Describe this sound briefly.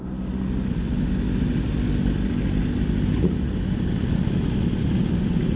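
Sport motorcycle engine running under way, its pitch creeping up.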